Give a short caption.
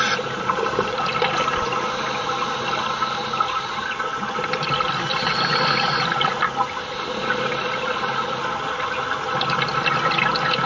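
Underwater ambience dominated by a scuba diver's regulator breathing.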